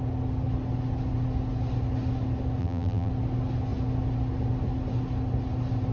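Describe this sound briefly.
Steady low machine hum with a constant pitched drone, the sound of a running appliance such as a fan.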